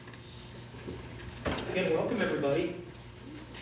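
A person's voice saying a few words that cannot be made out, about halfway through, over low room noise.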